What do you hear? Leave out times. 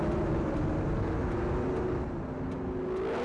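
Lexus LC 500's 5.0-litre V8 with aftermarket headers, heard from outside the moving car with wind on the microphone.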